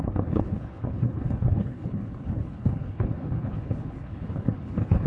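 Aerial fireworks shells bursting in a rapid, irregular run of low booms and crackle, with a sharper, louder bang about five seconds in.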